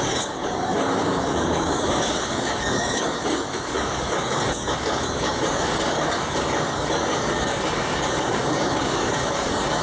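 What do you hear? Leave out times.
Loud, steady factory machinery noise from a robotic resistance-welding cell for wire mesh, with a few sudden sharp knocks.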